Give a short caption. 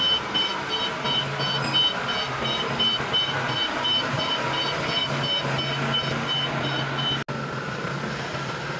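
Lonking forklift running with a steady low engine hum while its warning alarm beeps at one high pitch in an even, repeating pattern.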